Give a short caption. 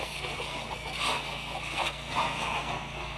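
Fire hose stream spraying water onto a burning car, a steady hissing rush of water and steam with some splashing and clatter early on. A steady low hum runs beneath.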